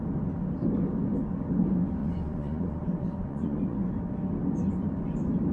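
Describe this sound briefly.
Cabin noise inside a Korail Nuriro passenger train car under way: a steady low rumble with faint scattered rattles and a thin steady hum.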